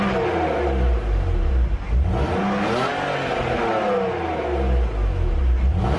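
BMW E46 323Ci's 2.5-litre straight-six through its stock exhaust with the rear muffler still fitted, revved up and down several times, the pitch falling and rising again with each rev.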